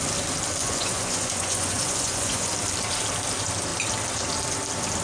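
Prawns searing in hot olive oil and sliced garlic in a cast-iron pan: a steady sizzle with fine crackling.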